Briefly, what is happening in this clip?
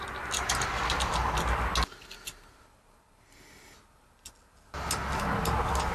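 Light clicks and ticks of metal tweezers, small M3 screws and nuts against a clear acrylic part as the nuts are fitted onto the screws. They come in two stretches.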